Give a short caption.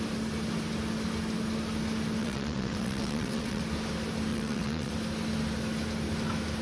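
Steady machine hum with a constant low tone and an even rushing noise, unchanging throughout.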